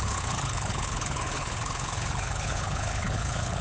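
Diesel farm tractor engine running steadily with a low, even rumble as it hauls a loaded trolley away through mud.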